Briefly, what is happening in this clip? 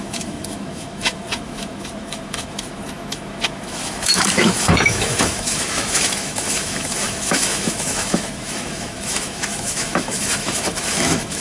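Light ticking of a brush dabbing marking compound onto a differential's ring gear teeth for a tooth-contact check.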